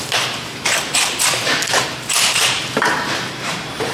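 Scattered sharp clicks and light knocks of tools and parts being handled around a car's engine bay.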